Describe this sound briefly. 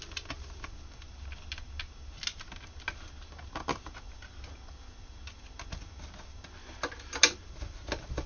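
Scattered small clicks and taps of a plastic speaker case being handled and screwed back together.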